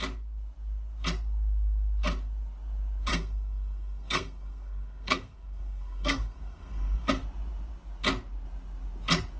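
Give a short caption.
A clock ticking steadily and evenly.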